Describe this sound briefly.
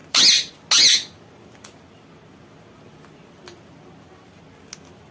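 Ringneck parakeets squawking.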